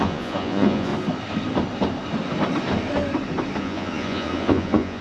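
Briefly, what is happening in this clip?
Narrow-gauge railway carriage running along the line, its wheels clicking and rattling over the track, heard from the open carriage window.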